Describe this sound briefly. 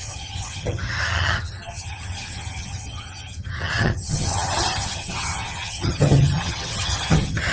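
Breath blown through drinking straws: a soft airy hiss with a few stronger puffs, as drops of wet watercolour paint are blown across paper.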